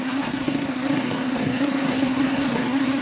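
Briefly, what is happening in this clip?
A steady machine hum from a running motor.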